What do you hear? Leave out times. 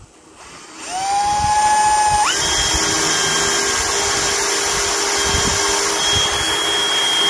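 Cordless drill boring a hole into a steel beam: the motor speeds up.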